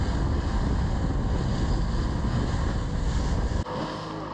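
Small motorboat running across rough open sea: heavy wind buffeting on the microphone over the boat's motor and the water. Near the end it cuts to a quieter, steady motor hum.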